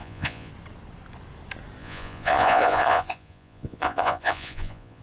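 A metal spoon scraping cooked food across a camping frying pan: one loud scrape with a short metallic ring midway, then a few quick clinks of the spoon against the metal cookware.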